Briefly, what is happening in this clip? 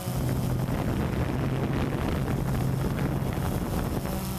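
Quadcopter drone's motors and propellers humming steadily, with wind rushing over the microphone.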